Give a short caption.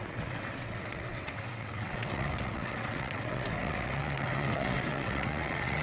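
Pickup truck's engine running as it drives slowly up and pulls alongside, growing louder as it approaches.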